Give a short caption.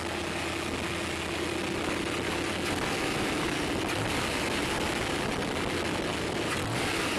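Chevy small-block V8 truck engine idling steadily.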